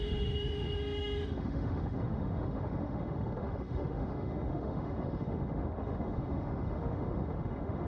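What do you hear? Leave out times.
Wind rushing over the microphone and road noise on a moving motorcycle.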